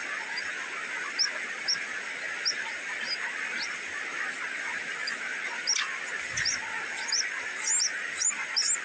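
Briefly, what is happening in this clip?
Nestling birds cheeping for food.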